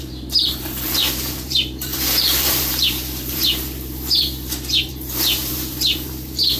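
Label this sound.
rake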